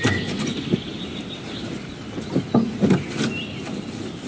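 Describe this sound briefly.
Lakeside ambience.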